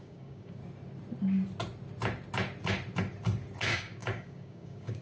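Kitchen knife chopping a carrot on a wooden cutting board: a run of about nine sharp taps, roughly three a second, starting about one and a half seconds in and stopping a second before the end.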